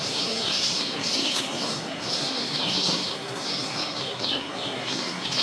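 Small birds chirping continuously: many quick, high, falling chirps overlapping one another.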